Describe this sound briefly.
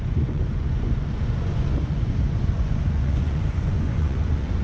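Dump trucks' diesel engines running steadily as their raised beds tip soil, with wind buffeting the microphone.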